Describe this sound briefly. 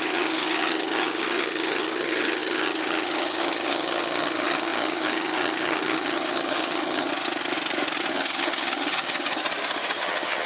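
Riding mower's 12.5 hp Craftsman single-cylinder engine running as the mower is driven, its pitch shifting now and then. A loud, steady rushing noise lies over it.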